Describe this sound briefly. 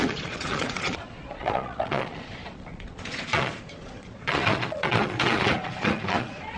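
Drink cans and plastic soda bottles knocking and clinking against each other and the plastic refrigerator shelf as they are stacked in.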